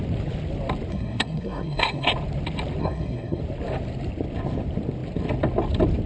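Wind and water noise aboard a sailboat under way, with a low steady hum under it. Several sharp knocks or splashes come about one to two seconds in and again near the end.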